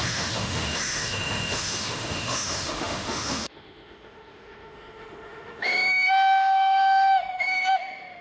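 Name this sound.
steam locomotive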